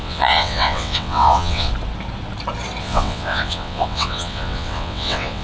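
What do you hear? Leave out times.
Close-up chewing of juicy braised pork, with wet lip smacks and scattered short mouth clicks and a couple of louder smacks.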